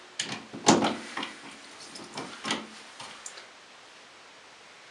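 Screwdriver and screws clicking and knocking against an Aqualisa mixer shower valve as the new thermostatic cartridge is screwed back into the valve body: a handful of short knocks, the loudest about a second in.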